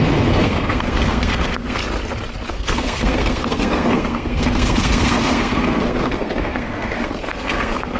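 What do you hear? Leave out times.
Mountain bike riding fast along a dirt trail.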